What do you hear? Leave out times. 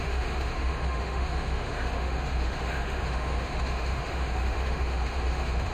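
Parked fire engines' diesel engines idling, a steady low rumble.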